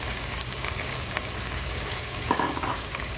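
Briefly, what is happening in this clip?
Sliced onions sizzling in hot oil with whole spices in an aluminium pressure cooker, stirred with a wooden spoon.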